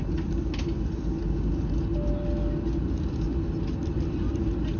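Steady low rumble and constant hum inside the cabin of a Boeing 737-800 on the ground before takeoff. A short higher-pitched tone sounds for under a second about two seconds in.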